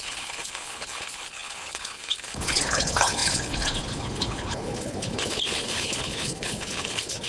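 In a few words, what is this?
coffee grinder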